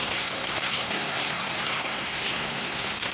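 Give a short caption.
Heavy tropical-storm rain falling in a steady hiss.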